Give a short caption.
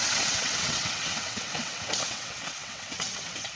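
Racing buffalo pair splashing through the water-filled Kambala track: a loud, steady rush and splash of churned water with heavy knocking underneath.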